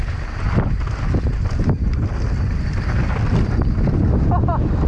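Wind buffeting the microphone of a camera carried on a mountain bike at speed, over the rumble and rattle of the bike's tyres on a rough dirt trail.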